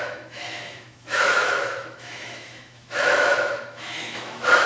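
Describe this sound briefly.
A woman breathing hard and rhythmically while lifting.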